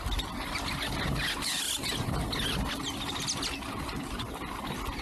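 A flock of snow buntings feeding, with scattered short high calls and a brief rush of noise about one and a half seconds in, over a low rumble.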